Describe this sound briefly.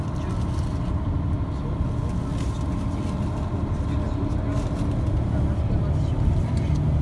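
Steady low engine and road rumble heard from inside a moving bus.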